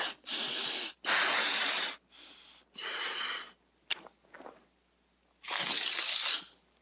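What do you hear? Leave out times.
A rubber balloon being blown up by mouth.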